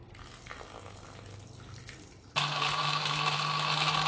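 Water pouring from a plastic bottle into a blender jug, then, starting suddenly about two and a half seconds in, an electric blender motor running steadily and loudly as it blends the drink.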